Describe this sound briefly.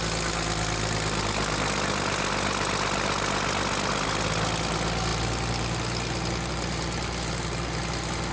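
Haybuster IG10 hay grinder's turbocharged diesel engine idling steadily.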